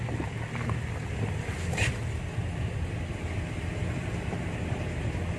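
Small shuttle vehicle (multicab) engine running with a steady low rumble while driving, with wind noise on the microphone. A single sharp click about one and a half seconds in.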